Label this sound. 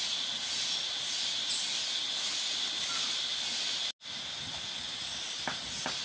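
insects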